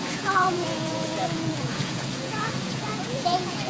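A young child's faint voice in drawn-out, wavering sung notes, over steady outdoor background noise.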